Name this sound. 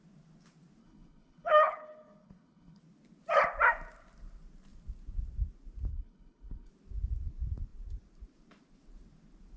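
dog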